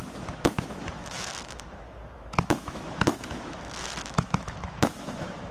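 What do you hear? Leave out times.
Aerial fireworks display: shells bursting overhead in quick, irregular succession.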